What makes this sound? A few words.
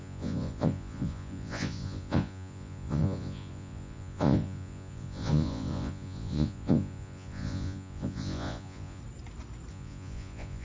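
motor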